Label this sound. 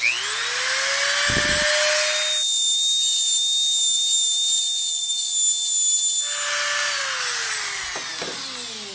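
rotary tool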